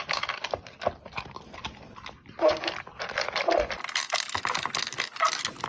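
A dog eating dry kibble from a plastic slow-feeder bowl: irregular crunching and clicking as it chews and noses the pellets against the bowl's plastic ridges, with two louder bursts a little under halfway and about two-thirds of the way through.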